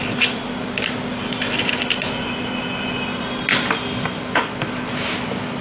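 Sharp clicks and scrapes of a screwdriver tip poking at the cell vents of a 12-volt lead-acid battery. They come in irregular bunches, the loudest just under four seconds in, over a steady low hum.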